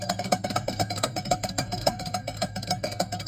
Sound effects > Human sounds and actions
Tapping waterbottle sound